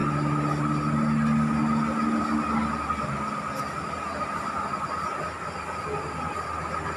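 A vehicle engine's steady low drone, several held pitches, that stops about three seconds in, over a continuous thin high tone and a low even hum of city traffic.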